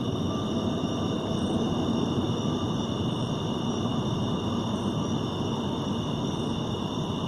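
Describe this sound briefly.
Steady outdoor night noise: a constant whirring hiss.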